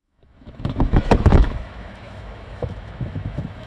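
Handling noise inside a car cabin: a quick run of knocks and clicks about a second in, then quieter rustling and the odd click as people settle into the seats.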